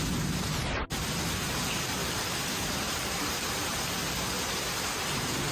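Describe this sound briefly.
Heavy rain falling steadily onto waterlogged grass and standing puddles, an even dense hiss of drops hitting water.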